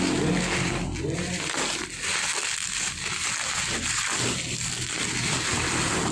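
Clear plastic packaging crinkling and rustling as it is handled and pulled apart, with a sharp tap a little under one and a half seconds in and a louder crackle midway.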